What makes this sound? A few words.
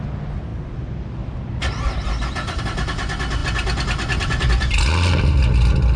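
car exhaust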